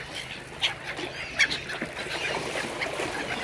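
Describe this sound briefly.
A flock of waterbirds calling.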